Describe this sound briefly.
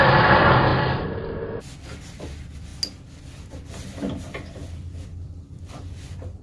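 Wood lathe turning a cherry branch.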